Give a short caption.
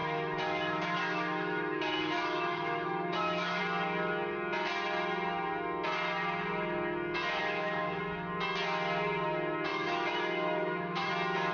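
Three Paccard bronze church bells tuned E-flat, F and G, swinging and ringing all together in a full peal (plenum) calling to mass.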